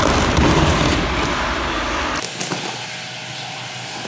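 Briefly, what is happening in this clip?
Box cutter slicing and scraping along the packing tape of a cardboard box, with scattered clicks and taps of the blade and hands on the cardboard.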